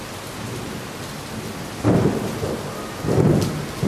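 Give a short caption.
Thunderstorm: steady rain hissing on the street.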